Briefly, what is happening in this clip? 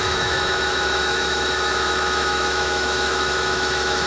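A 1997 Haas VF-9 vertical CNC machining center running with a steady, even whine made of several constant tones over a low hum.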